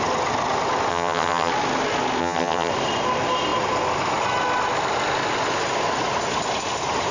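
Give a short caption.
A procession of vintage farm tractors and small motorcycles driving past close by, their engines running in a steady, overlapping din.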